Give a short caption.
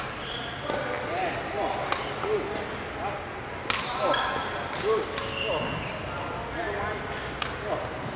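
Badminton rally sounds on a wooden hall floor: many short sharp racket strikes on the shuttlecock, with brief high shoe squeaks and footsteps in between.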